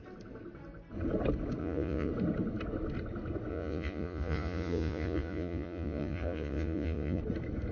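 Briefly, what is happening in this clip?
Muffled boat-engine drone heard underwater through the camera housing, with a fine, steady whirring rhythm.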